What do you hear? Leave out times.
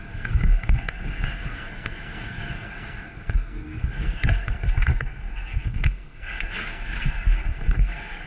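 Yamaha TW200's single-cylinder engine running as the bike rides over a pebble beach, with wind buffeting the camera microphone and scattered knocks as the tyres jolt over stones.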